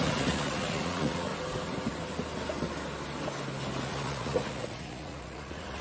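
Heavy loaded truck's diesel engine running steadily at low revs while the truck crawls through mud and water. The engine note shifts lower about three seconds in.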